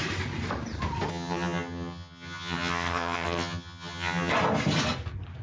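Metal baking pans scraped and slid across the floor of a wood-fired brick oven, in several rough swells about a second long, with a sharp click near the end.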